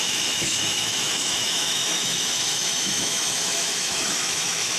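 N scale end-cab switcher locomotive running slowly along the track: a steady hiss with a faint high whine, and a couple of light clicks.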